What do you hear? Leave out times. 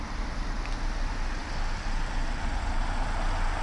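Passenger cars and an SUV driving slowly past at close range, engines running at low speed with tyre noise.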